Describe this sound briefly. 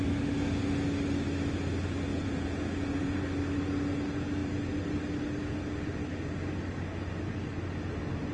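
Heavy haul truck pulling a multi-axle trailer loaded with a mobile crane, its engine making a steady low drone with a held hum that fades gradually as the rig moves off into the distance.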